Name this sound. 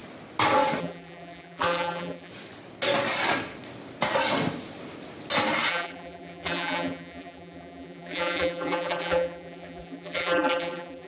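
ladle and pot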